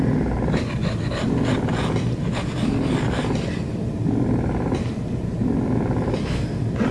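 Domestic cat purring close up, a low continuous purr that swells and fades with each breath about once a second.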